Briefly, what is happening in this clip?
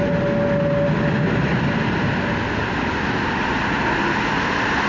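Tram running along a street track.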